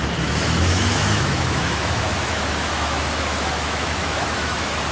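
Muddy floodwater rushing down a city street: a steady, even rush, with a brief low rumble about a second in.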